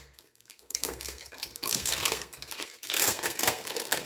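Clear plastic shrink-wrap film being torn and peeled off a cardboard phone box, crinkling and crackling in the hands. It starts about a second in.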